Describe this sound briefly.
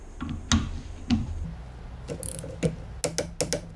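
Ratcheting torque wrench clicking in short, irregular runs as the ring gear bolts on a Dana 30 differential carrier are tightened to 50 foot-pounds.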